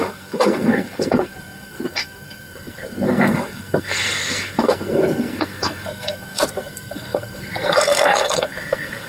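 Light plastic clicks and brief rustles from a Lego Hero Factory figure and its ball launcher being handled, with one sharper click about two-thirds through as the hand works the ball at the launcher.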